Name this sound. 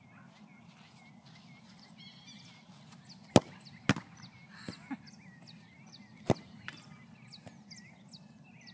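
soccer ball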